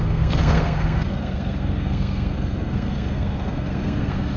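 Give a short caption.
A boat engine droning steadily.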